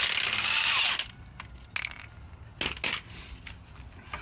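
A hiss lasting about a second, then a few light metallic clicks and taps as a gloved hand works at the car's front wheel and brake parts.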